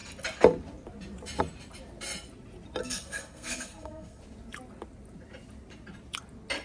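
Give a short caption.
Metal fork clinking and scraping on a ceramic plate while eating.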